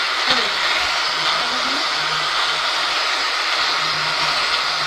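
Electric drill running steadily as its bit bores into a brick wall, a continuous even motor-and-grinding noise with no let-up.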